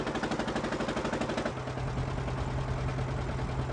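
Small wooden boat's engine running, a rapid even pulse of about ten beats a second; its tone drops lower a little under two seconds in.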